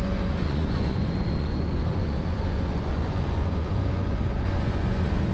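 Kawasaki Z900's inline-four engine running under way at a nearly steady pitch as the motorcycle cruises, with wind and road rush.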